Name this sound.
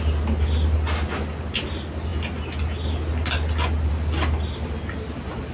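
cricket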